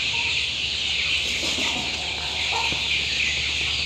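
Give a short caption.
Chickens clucking in the background, short scattered calls over a steady high-pitched hiss.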